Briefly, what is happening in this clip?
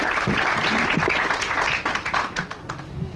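Audience applauding.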